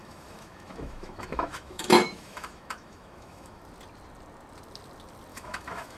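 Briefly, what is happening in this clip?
Scattered metal clanks and knocks as a motorcycle on tyre warmers is rolled down an aluminium loading ramp out of a van.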